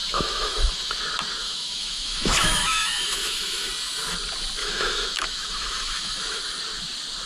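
Steady high insect hum from the riverbank, broken by scattered light clicks and knocks of fishing gear on the kayaks. The loudest is a sharp knock with a brief ring about two and a half seconds in.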